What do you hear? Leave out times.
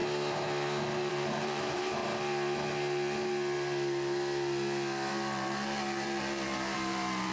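The engine of a 6400 Pro Stock 4x4 pulling truck runs at full throttle while dragging a weight-transfer sled.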